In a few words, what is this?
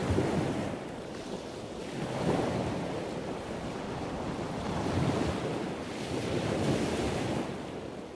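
waves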